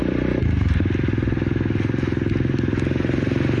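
A 125cc dirt bike's single-cylinder engine running steadily while it is ridden. Its note shifts lower and a little louder about half a second in.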